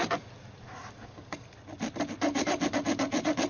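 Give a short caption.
A worn hacksaw blade, worked by hand, saws at the metal pin of a clothing security tag. It comes in four bursts of fast back-and-forth strokes, with short pauses between them. The dull blade makes little headway on the hard pin.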